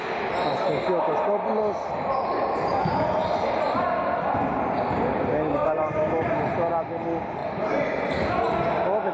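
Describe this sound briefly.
Basketball bouncing on a hardwood court during play: a string of irregular thuds in a large, echoing sports hall, with players' voices calling out.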